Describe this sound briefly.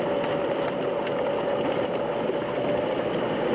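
Electric off-road golf cart driving along a dirt trail: tyre noise on the track under a steady electric motor hum that rises slowly in pitch.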